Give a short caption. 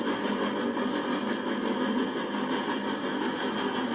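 Norfolk & Western Y-class 2-8-8-2 articulated steam locomotive approaching, a steady working sound growing slightly louder.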